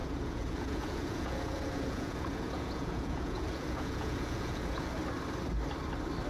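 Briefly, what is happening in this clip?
Steady background rumble of road traffic.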